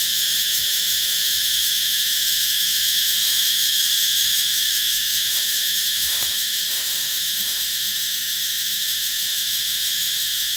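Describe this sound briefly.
Cicadas singing in a loud, steady chorus.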